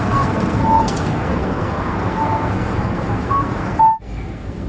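Tosaden streetcar running, a steady rumble and rush with several short high-pitched tones scattered through it. The noise cuts off abruptly about three and a half seconds in, leaving only a faint background.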